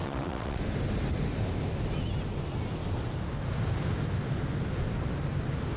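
Ocean surf washing onto a sandy beach, with wind rumbling on the microphone.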